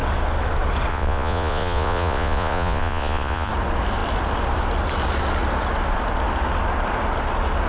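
Spinning reel being cranked while a hooked channel catfish is reeled in, with a few faint ticks, under a loud, steady low rumble.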